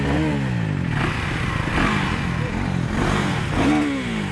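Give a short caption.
Several motorcycle engines revving together at the line.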